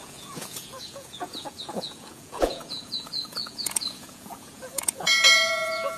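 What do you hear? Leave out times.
Hens clucking softly, with short high chirps repeating in small groups.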